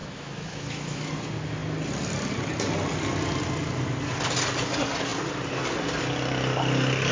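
A small motorcycle engine running, its pitch wavering and the sound growing steadily louder as it approaches.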